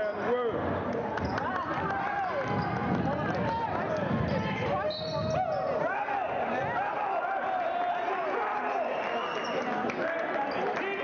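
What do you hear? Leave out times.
Basketball being dribbled on a hardwood gym floor, with spectators shouting and talking throughout, echoing in the gym.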